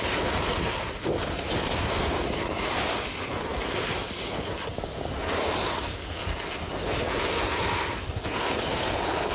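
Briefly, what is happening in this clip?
Skis scraping over packed snow, the rush swelling and fading with each turn, mixed with wind blowing across the microphone.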